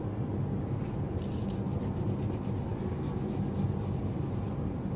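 Very fine 2000-grit sandpaper rubbed in quick, light back-and-forth strokes over the dried varnish coat of a painted icon board, smoothing out a small lump. It is a rapid, even scratching that starts about one and a half seconds in and stops near the end.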